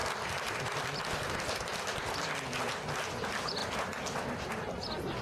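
Crowd applauding steadily, a dense run of many hands clapping.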